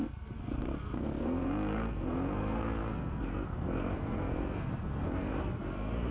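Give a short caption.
250cc KTM motocross bike's engine heard from the rider's helmet camera, revving hard, its pitch climbing and falling again and again as the throttle opens and the gears change.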